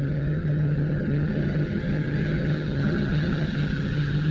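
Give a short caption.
Race car engine heard from on board, running hard under acceleration down a straight on an ice track.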